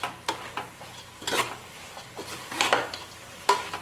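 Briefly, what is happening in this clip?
Metal ladle stirring and scraping chopped amaranth leaves in an aluminium pot.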